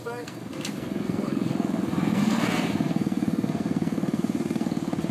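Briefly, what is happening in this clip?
Off-road buggy engines. First an engine idles with its pitch stepping up and down a few times.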